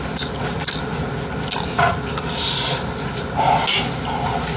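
Chewing a mouthful of kimchi fried rice, with a few sharp clinks of a metal spoon against a stainless steel bowl; the loudest clink comes about three and a half seconds in.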